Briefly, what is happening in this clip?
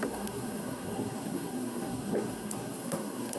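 Sparse small metallic clicks and taps from a thin hook pick working the pins of a knob lock cylinder held under a tension wrench, over a steady low hum. The clicks come irregularly.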